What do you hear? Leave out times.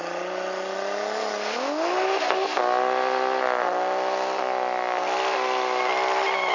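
Toyota Mark II station wagon doing a burnout to heat its rear tyres before a drag launch.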